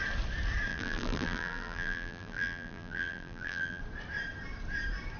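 A bird calling in the background: a steady series of whistled notes at one pitch, about two a second, for about five seconds. A short crackle comes about a second in.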